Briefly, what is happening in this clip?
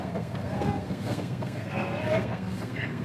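Sound on the water around racing sailing yachts: wind and water noise with a steady engine drone from motorboats and scattered shouted voices.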